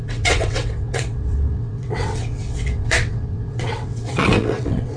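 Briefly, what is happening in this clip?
Hard plastic pieces of a toy diorama being handled and pushed together.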